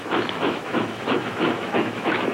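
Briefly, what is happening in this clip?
Steam locomotive under way, its exhaust chuffing in a fast, steady rhythm.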